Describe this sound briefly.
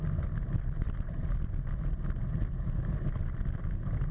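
Continuous rumble and rattle of a Giant VT3 mountain bike riding a rough dirt track, picked up through the front fork by a GoPro Hero3: tyre and trail noise with wind on the microphone.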